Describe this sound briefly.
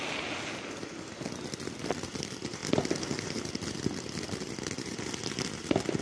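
Consumer fireworks going off: a steady run of sharp pops and crackles.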